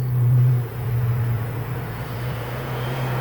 上金暖1鄰, Fuxing Dist., Taoyuan City - traffic sound
Bird call, Cicada sound, traffic sound
Zoom H2n MS+XY